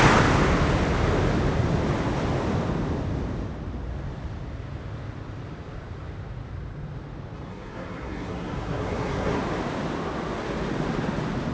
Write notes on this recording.
*Binaural Recording* Amusement park, Roller coaster, people screaming, Harley Davidson, motorcycle. CA-14 omnis > DR100 MK2